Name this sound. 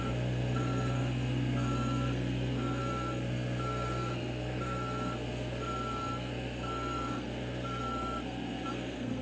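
motion alarm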